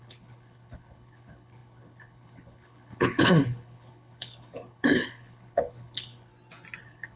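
Mouth and throat noises while eating, mostly quiet: two short pitched throat sounds about three and five seconds in, with a few light clicks as a plastic utensil picks meat from a mussel shell.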